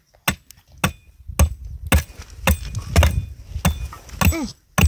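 Hammer striking an upright steel pipe in steady blows about two a second, ten in all, each with a short metallic ring, driving the pipe into the ground.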